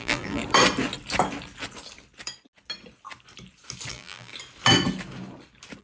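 Scattered light clinks and knocks of cutlery and dishes, with two louder clatters about half a second in and about four and a half seconds in.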